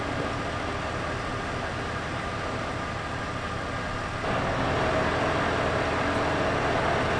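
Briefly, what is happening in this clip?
Scania R650's 16-litre V8 diesel running steadily while it drives the Copma 1150 loader crane's hydraulics.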